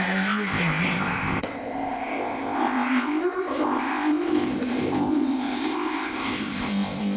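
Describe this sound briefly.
Rally car engine revving hard, its pitch climbing and dropping again and again with throttle and gear changes as the car powers along a dusty dirt stage.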